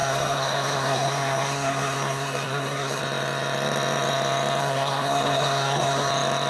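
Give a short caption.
Kyosho nitro engine in a 1/8-scale buggy idling steadily through its tuned pipe, a new engine on its first run on 20% nitro.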